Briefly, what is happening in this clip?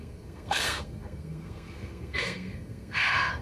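Upset person's breathing.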